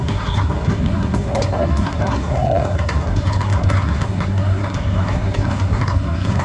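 Rain pattering and dripping steadily around a covered patio, with a bird giving a few short low calls about a second and a half and two and a half seconds in.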